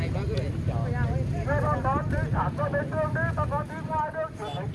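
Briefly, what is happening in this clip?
Voices of people talking in a walking crowd, over a steady low rumble.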